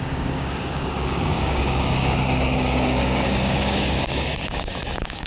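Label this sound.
tractor engine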